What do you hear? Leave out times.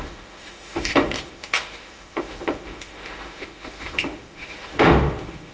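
Hands working stiff electrical wires into flush-mounted plastic wall boxes with a screwdriver: scattered scrapes, clicks and rustles of wire and tool against plastic.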